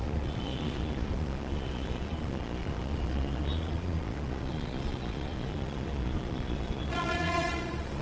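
A steady low rumble, with faint thin high tones coming and going, then a horn sounds once for under a second near the end.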